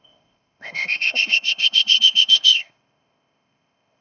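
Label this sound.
whistle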